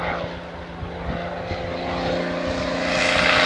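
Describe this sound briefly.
XtremeAir Sbach 342 aerobatic plane's piston engine and propeller at full power, a steady buzzing drone growing louder as the plane approaches on a low, fast pass.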